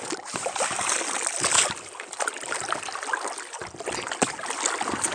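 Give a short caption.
Lake water splashing and sloshing as hands paddle and stir the water beside a small fishing raft, with scattered small clicks and knocks.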